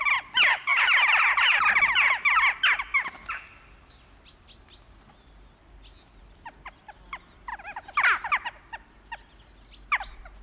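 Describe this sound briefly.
A flock of western jackdaws calling.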